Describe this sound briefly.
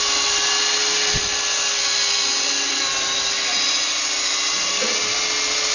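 Electric drill fitted with a paddle mixer, running steadily as it churns a bucket of wet plaster mix.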